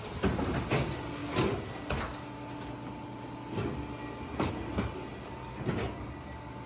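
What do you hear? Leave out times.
Heil 5000 rear-loader garbage truck running steadily while wheeled plastic trash carts are tipped into its hopper, with a dozen or so irregular clanks and thumps as the carts bang against the hopper and trash drops in.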